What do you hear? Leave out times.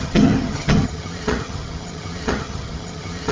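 About five short dull knocks.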